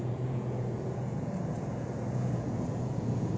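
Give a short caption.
Mahindra 275 DI XP Plus tractor's three-cylinder diesel engine running steadily, a low even hum that grows slightly louder.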